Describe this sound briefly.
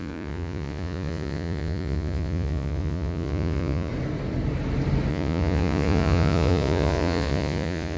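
Diesel engines of articulated city buses running and pulling away among passing cars, the engine note rising as they accelerate.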